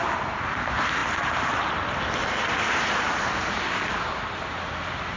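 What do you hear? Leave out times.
Highway traffic passing below: trucks and cars going by.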